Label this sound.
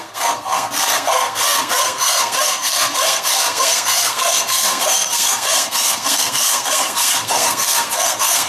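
hand saw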